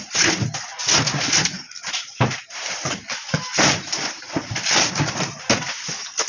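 Thin, dry sheets of wood veneer being lifted, flipped and slapped down onto a stack: a rapid, irregular run of papery rustles, crackles and slaps.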